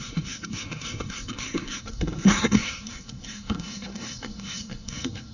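Trigger spray bottle of degreaser being pumped repeatedly, a short spritz about three times a second. Two louder knocks about two and a half seconds in.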